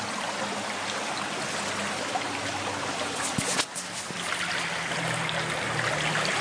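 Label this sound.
stream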